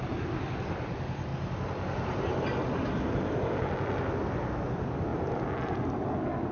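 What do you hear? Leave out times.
Lockheed Martin F-22 Raptor's twin Pratt & Whitney F119 turbofans in afterburner, a loud steady jet roar overhead. The roar sweeps up and down in tone as the jet manoeuvres.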